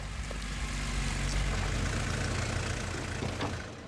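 A motor vehicle's engine runs with a steady low rumble under a noisy hiss, easing off toward the end.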